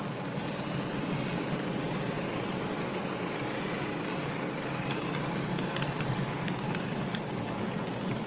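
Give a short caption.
HO-scale model train rolling along the track, heard from the camera car riding on it: a steady rumble of wheels on rails, with scattered light clicks from rail joints and turnouts.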